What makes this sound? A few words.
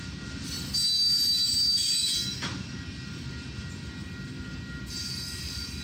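freight train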